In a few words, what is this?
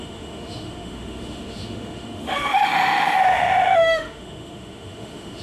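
rooster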